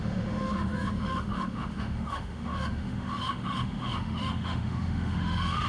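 A flock of hens clucking, many short calls a second, over a steady low hum.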